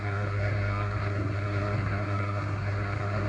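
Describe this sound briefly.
Airboat's engine and propeller running steadily at cruising speed: a loud, constant drone that holds the same pitch throughout.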